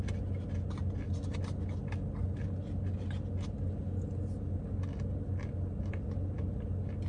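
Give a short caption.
A person chewing a mouthful of vanilla soft serve with crunchy praline almond pieces: scattered small crunches and clicks over a steady low hum in the car cabin.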